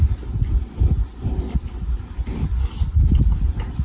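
Close-miked mouth sounds of a man chewing lobster tail meat in butter sauce: irregular soft, wet chewing and lip smacks, with one brief sharper smack about three seconds in.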